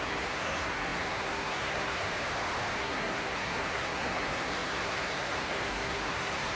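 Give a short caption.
Loud, steady rushing hiss picked up by a mini Mobius camera's microphone aboard a Mini Talon RC plane in flight: airflow and motor noise blended into an even roar with no distinct tone.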